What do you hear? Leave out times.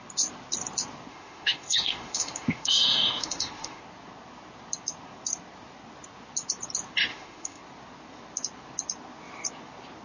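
Typing on a computer keyboard: irregular key clicks in short clusters, with pauses between them.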